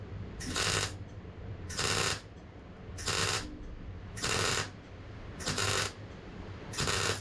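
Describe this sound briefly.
Electric arc welding on thin sheet-steel exhaust cones, done in short stitches.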